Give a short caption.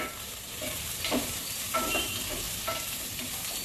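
Onions frying and sizzling in a pot while a wooden spatula stirs them, knocking and scraping against the pot.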